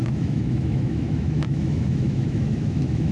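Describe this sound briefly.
Steady low rumble of a Boeing 777 in flight, its jet engines and airflow heard inside the passenger cabin.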